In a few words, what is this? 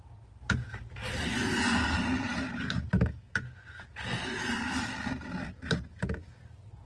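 knife sharpening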